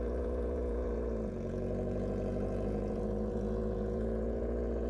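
Honda CB650R's inline-four engine idling just after a cold start, heard through its freshly repacked muffler. The idle is steady, settling slightly lower about one and a half seconds in.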